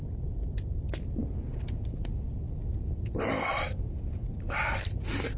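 A person's breathy exhale, like an "ahh" after a swig of beer, about three seconds in, followed by two shorter breaths near the end, over a steady low rumble with scattered faint clicks.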